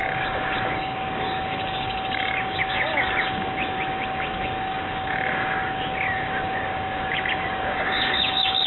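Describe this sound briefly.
Birds singing: scattered chirps.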